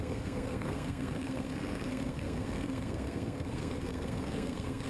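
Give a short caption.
Mountain bike ridden along the race course: a steady rush of wind on the microphone mixed with tyre and trail noise.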